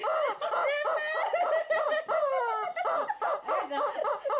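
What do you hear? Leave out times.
Yellow rubber screaming-chicken toy squeezed over and over, giving a rapid string of loud honking squawks.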